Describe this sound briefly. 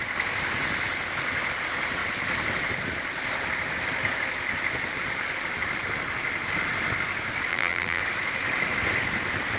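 Steady rushing spray of a vehicle's tyres ploughing through flood water over the road, with the engine running underneath.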